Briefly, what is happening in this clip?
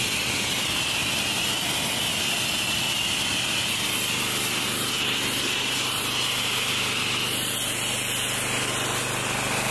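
Electric pressure washer running, its motor and pump humming steadily under the hiss of the water jet as the car's wheels are rinsed off.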